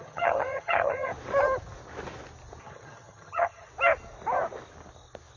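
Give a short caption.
A pack of beagles baying while running a rabbit's trail.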